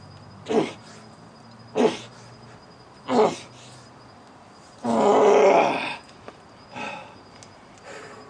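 A man's short straining grunts and breaths with each push-up, about every second and a half, then a longer, louder groan about four and a half seconds in, followed by two weaker grunts.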